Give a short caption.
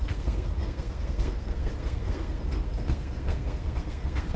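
Freight train gondola cars rolling past close by: a steady heavy rumble of steel wheels on rail with clickety-clack over the joints.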